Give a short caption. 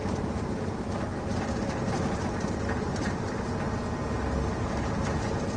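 Scania R440 truck's diesel engine holding the truck back on a steep descent with the engine brake on in fifth gear, heard from inside the cab: a steady drone with light rattles.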